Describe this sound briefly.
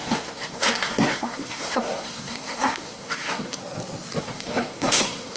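Black bear cubs scrambling over a corrugated plastic culvert den: irregular light knocks, scrapes and thumps of claws and paws on the plastic, with a few sharper knocks scattered through.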